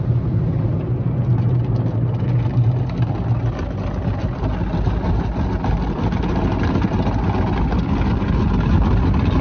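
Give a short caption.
Automatic car wash heard from inside the car: water and soapy foam spraying, and cloth wash brushes scrubbing over the windshield and body.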